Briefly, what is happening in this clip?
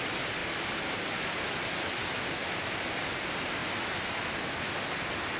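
Rushing river water pouring through a narrow marble gorge: a steady, loud wash of falling white water.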